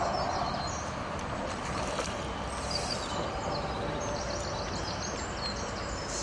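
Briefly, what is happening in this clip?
Outdoor ambience: small birds singing in short repeated phrases over a steady low rumble of background noise.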